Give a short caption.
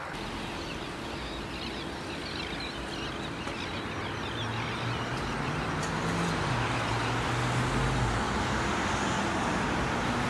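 Road traffic.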